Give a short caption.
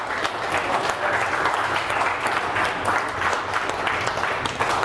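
A group of hockey players applauding, many hand claps blending into a dense, steady sound.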